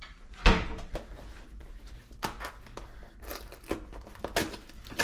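Items being handled in a kitchen: irregular clicks, knocks and light rustling, with one louder thump just under a second in.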